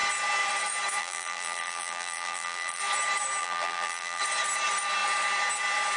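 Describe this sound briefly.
CNC router spindle running with a steady high whine while a 1/8 inch ball-nose bit cuts walnut on a 3D finishing pass, the cutting adding a dense, even hiss.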